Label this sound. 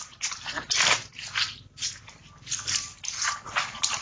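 leaves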